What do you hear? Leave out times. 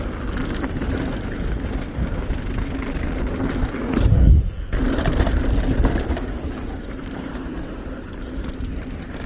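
Mountain bike rolling fast down a dirt bike-park trail: continuous rough tyre and rattling noise, with a few short lulls each broken by a sharp knock.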